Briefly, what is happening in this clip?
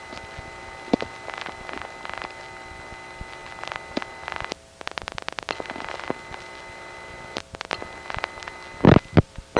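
Telephone line audio from a Laurelton 5 crossbar exchange.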